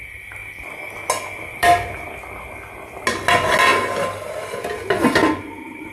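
Aluminium cookware clanking: two light metal knocks, then a cluster of loud clatters about halfway through and a few more clinks near the end as an aluminium lid is set down onto the pot.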